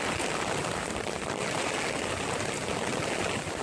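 Heavy typhoon rain hissing steadily, with a few sharper taps about a second in and near the end.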